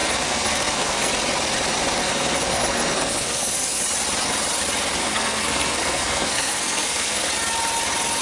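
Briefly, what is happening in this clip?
Sawmill band saw cutting through a dry, long-felled kruing log.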